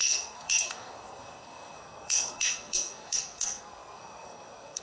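Copper billet striking the edge of a Florida coral (silicified coral) point during flintknapping: sharp, ringing clicks in two quick runs, three near the start and five about two seconds later.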